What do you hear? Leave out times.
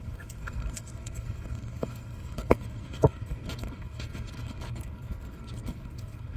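Small metal parts of a mechanical fuel pump clicking and clinking as they are handled and fitted back together, in short scattered taps.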